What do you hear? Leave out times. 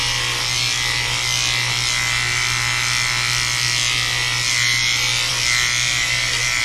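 Electric dog-grooming clippers running steadily as they shave through a dog's thick curly coat, with a constant buzzing hum.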